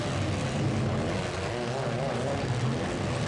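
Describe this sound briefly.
Engines of several economy compact demolition derby cars revving hard, their pitch repeatedly climbing and dropping as the cars push and grind against one another, over a steady noisy din.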